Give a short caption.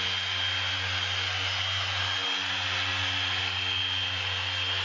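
Dual-action car polisher running steadily with a foam pad on a car's painted door, polishing oxidised single-stage paint: a constant motor whine over a low hum, its pitch wavering slightly.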